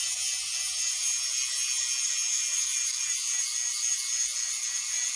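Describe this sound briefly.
Electric angle grinder with an abrasive disc grinding rust off a steel farm-tool blade: a steady high grinding rasp over the motor's steady whine.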